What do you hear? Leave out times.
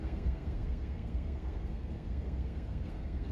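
Scania L94UB single-deck bus under way, heard from inside the saloon: a steady rumble of its rear-mounted diesel engine and road noise.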